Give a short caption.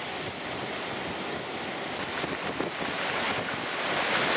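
A four-wheel drive driving on beach sand, heard from inside the cab: a steady rumble of engine and tyres with wind noise.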